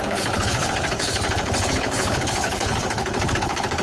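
Mahindra 265 DI tractor's three-cylinder diesel engine running steadily with a rapid, even beat while pulling a disc harrow through the field.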